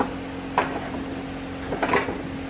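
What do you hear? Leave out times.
A steady low hum under scattered metallic clicks and knocks of hand tools being handled.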